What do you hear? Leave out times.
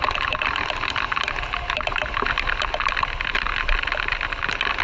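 Raindrops striking the camera housing in many irregular sharp ticks over a steady hiss of heavy rain and wet road.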